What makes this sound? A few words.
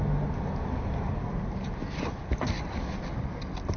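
plastic film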